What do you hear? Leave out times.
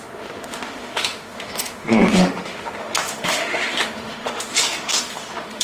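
Close-miked chewing of a mouthful of birria taco: wet smacking with many small crunchy clicks and crackles.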